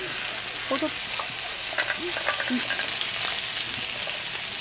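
Pork belly sizzling steadily on a round griddle, with scattered small clicks of metal tongs against the pan.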